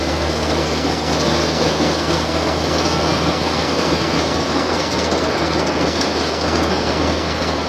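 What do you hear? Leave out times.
Land Rover Series II on the move, its engine, gearbox and road noise heard inside the cab as a loud, steady drone.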